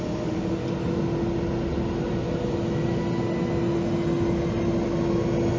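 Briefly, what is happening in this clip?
České dráhy InterPanter (class 660) electric multiple unit rolling slowly in along the platform. Its steady electrical hum and whines rise in pitch, over wheel and rail noise that gets louder as the cars pass close by.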